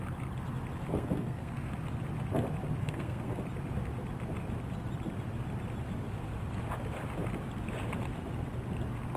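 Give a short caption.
Outdoor ambience over open water.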